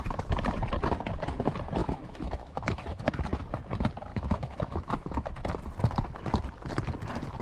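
Horses' hooves clip-clopping at a walk on the trail: a continuous run of irregular hoof strikes, several a second.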